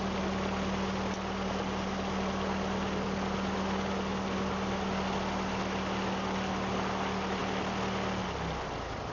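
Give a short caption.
A Cessna's piston engine and propeller idling steadily, heard from inside the cabin.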